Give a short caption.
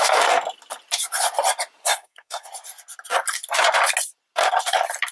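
Scrapbook paper being slid, straightened and rubbed against a grooved plastic scoring board, in a series of short scraping rustles.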